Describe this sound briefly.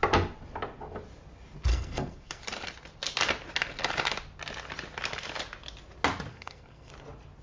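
Small hardware being handled on a canoe gunwale: scattered clicks, knocks and rustling of parts and tools.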